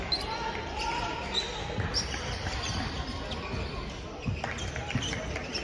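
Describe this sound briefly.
Gymnasium hubbub: players' voices chatting, short high squeaks of basketball shoes on the hardwood court, and a few low thuds of a basketball bouncing.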